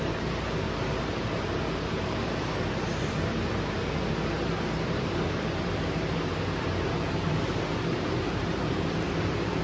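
Steady fan noise, an even hiss with a low hum underneath, with no knocks or clanks.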